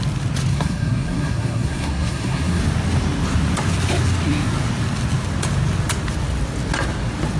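Sharp clicks and cracks of a knife working into a durian's spiky husk and prising it open, several scattered strokes with the loudest crack near the end, over a steady low background rumble.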